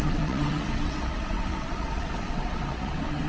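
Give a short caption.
Diesel multiple-unit train's engines running as it pulls away, a low rumble with a steady hum that slowly fades as it recedes.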